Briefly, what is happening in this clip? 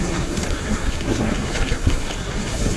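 Wind buffeting the microphone of a handlebar-mounted GoPro 5 on a moving mountain bike, over a steady low rumble of tyres on a rough road and frequent small rattles and knocks from the bike.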